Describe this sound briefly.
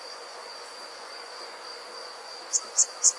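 Summer night insects calling: a steady high-pitched trill runs throughout.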